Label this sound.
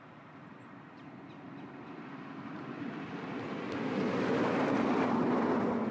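vehicle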